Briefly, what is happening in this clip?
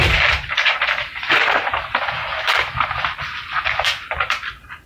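A sheet of paper being handled and folded on a wooden table: crinkling and rustling.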